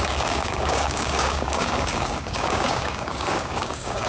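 Thin clear plastic takeout bag crinkling as a gloved hand rummages through the food in sauce inside, a continuous run of small rustles and crackles.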